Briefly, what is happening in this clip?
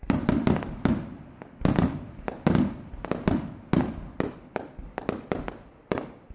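Aerial fireworks shells bursting in quick succession: a dense run of sharp bangs, each trailing off in echo. A few bangs come first.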